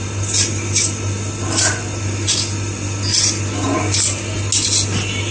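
Knife cutting through red bell pepper held in the hand: about eight short, crisp cuts, roughly one each half second to second.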